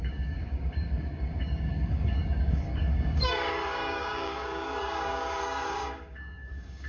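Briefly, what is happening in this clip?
CN diesel freight locomotives passing close by with a steady low rumble. The lead unit sounds its horn in the grade-crossing pattern.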